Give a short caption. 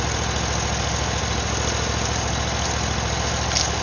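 LASKI F500H stump grinder's engine running under load as its cutting wheel, freshly fitted with new teeth, chews into an ash stump.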